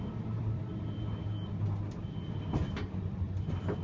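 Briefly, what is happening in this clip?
Gotha T57 tram running, heard from the driver's cab: a steady low hum from the car under way, with sharp knocks from the wheels over rail joints and points.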